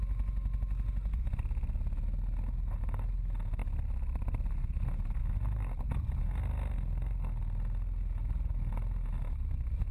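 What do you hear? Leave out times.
ATV engine running while the vehicle crawls over a rough, muddy forest trail, with knocks and rattles from the bumps throughout.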